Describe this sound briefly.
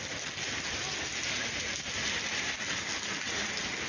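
Heavy rain falling steadily on a wet paved street and pavement, making an even, unbroken hiss.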